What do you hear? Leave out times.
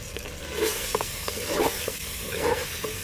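Pieces of goat testicle sizzling in hot mustard oil in a clay pot.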